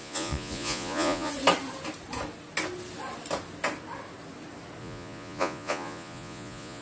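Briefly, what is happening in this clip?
Stainless steel fork and spoon clinking and scraping against glass bowls while saucy pork stew is scooped onto rice.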